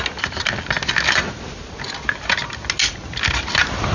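Plastic clicks and rattles from a 1985 Kenner M.A.S.K. Hurricane toy car being handled, with one sharp snap about two and a half seconds in. A soft rustle follows as the car is pushed along the carpet.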